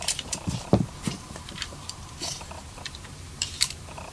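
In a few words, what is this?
handling noise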